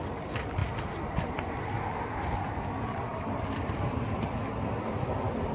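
Steady outdoor background noise with a few faint, light clicks.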